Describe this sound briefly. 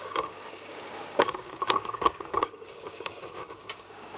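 Bosch WFM4030 front-loading washing machine tumbling wet laundry in a rinse.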